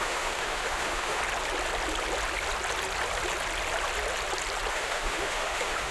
Soundscapes > Nature
FX River 01
Recorded at Jacobsburg State Park in PA.
babbling, brook, creek, flowing, river, stream, water